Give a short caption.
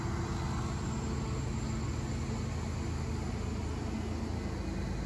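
A long freight train of coal hopper cars passing close by.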